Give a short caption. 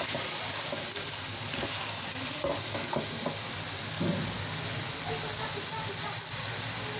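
Chicken, potatoes, onion and tomato sizzling steadily in a metal wok, with a wooden spatula stirring and scraping through them and knocking against the pan now and then.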